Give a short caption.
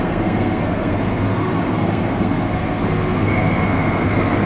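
Heavy mining water truck's diesel engine running with a steady low drone as the truck drives and sprays the haul road, with a faint high whine that wavers in pitch above it.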